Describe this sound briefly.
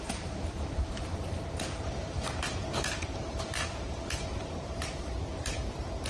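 Trekking-pole tips clicking on a gravel dirt trail.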